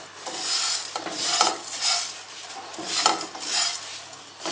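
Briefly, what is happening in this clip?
A plastic spatula stirring and scraping cumin and coriander seeds with dried ginger pieces around a dry nonstick frying pan, in repeated rustling, scraping strokes as they dry-roast.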